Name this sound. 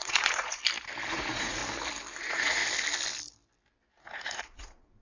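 baking paper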